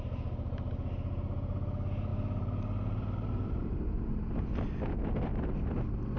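Motorcycle engine running steadily while riding, joined by louder, rougher noise in the last couple of seconds.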